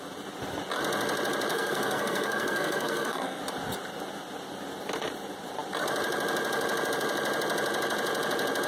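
Electric sewing machine stitching a hem in two steady runs of about three seconds each, stopping in between while the fabric is turned; a couple of light knocks in the pause.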